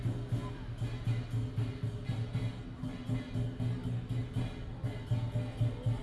Ln., Beixin Rd., Tamsui Dist. - temple fair
temple fair, Fireworks and firecrackers